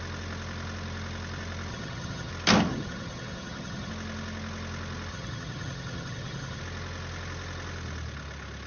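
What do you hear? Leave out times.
A 1962 Land Rover Series 2A's 2.25-litre diesel engine idling steadily.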